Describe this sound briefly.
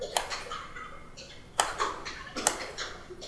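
A handful of sharp clicks from a computer mouse, spaced irregularly.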